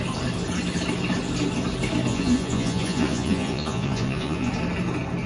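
Water running steadily from a tap into a bathtub that is partly filled, a continuous splashing rush.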